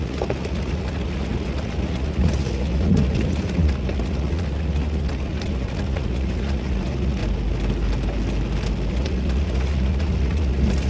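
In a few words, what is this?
rain on car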